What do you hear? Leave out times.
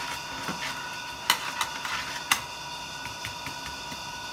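A few light clicks and taps of a metal spoon against a metal baking pan as soaked cookies are pressed in.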